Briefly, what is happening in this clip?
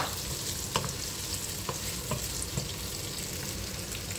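Diced pork and chopped onions sizzling in oil in a nonstick frying pan, stirred with a wooden spoon that scrapes and knocks against the pan every so often.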